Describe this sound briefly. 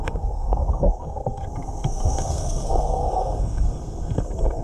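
Muffled underwater water noise picked up by a submerged camera: a steady low rumble and sloshing, with scattered sharp clicks and knocks.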